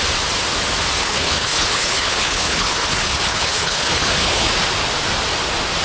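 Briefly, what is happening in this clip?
Waterfall, water falling and rushing steadily and evenly.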